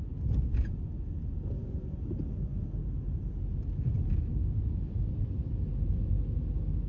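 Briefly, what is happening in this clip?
Steady low rumble of road and engine noise from a car driving on a wet road, heard from inside the cabin.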